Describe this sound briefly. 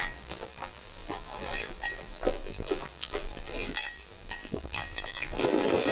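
Mukbang eating sounds: noodles slurped and chewed, with wooden chopsticks clicking and clinking against a porcelain bowl.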